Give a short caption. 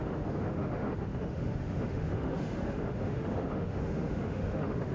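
Wind rushing over the microphone of a moving motorcycle, loud and steady, with the motorcycle's engine running underneath at a steady cruise.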